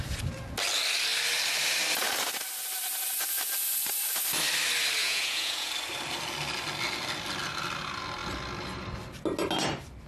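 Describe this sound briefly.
Angle grinder with a sanding disc grinding a steel axe-head blank on a wooden bench, a loud high grinding hiss that comes and goes as the disc works the metal. It opens with the clatter of the blank being handled on the bench.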